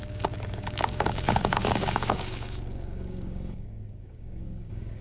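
A car tyre rolling over a pile of wrapped hard candies on concrete: a rapid run of cracks and crunches for about two and a half seconds, over the steady low sound of the car's engine running, which then carries on alone.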